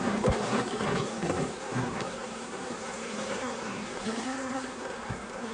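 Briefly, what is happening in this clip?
Honeybees buzzing over the frames of an open hive, a steady hum from a populous colony.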